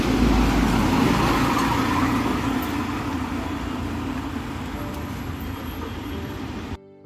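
Road traffic noise from vehicles passing on a city street, loudest at the start and slowly fading away, then cut off suddenly near the end.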